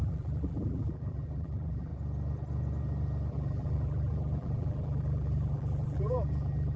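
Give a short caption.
1986 Maserati's engine idling steadily, a low even hum.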